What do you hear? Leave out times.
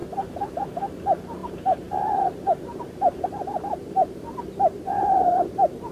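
Barred buttonquail calls.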